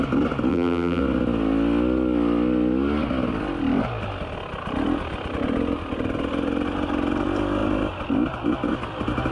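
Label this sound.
motorcycle engine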